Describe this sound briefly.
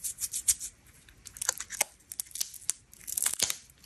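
Thin plastic candy wrapper being crinkled and torn off a lollipop by hand: dense crackling and rustling.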